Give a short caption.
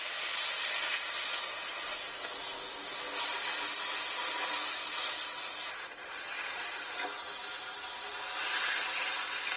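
Oxy-fuel cutting torch hissing steadily as it cuts through square steel tubing, the jet blowing molten steel and sparks out of the kerf.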